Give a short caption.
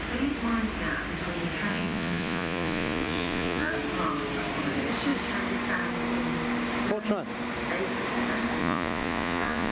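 Transport for Wales Class 197 diesel multiple unit moving slowly past the platform.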